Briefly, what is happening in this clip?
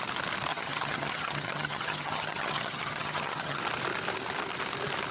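Rain pattering on a tarp, a dense spatter of small drops with a steady hiss, while hot water is poured from a metal pot into a plastic Nalgene bottle.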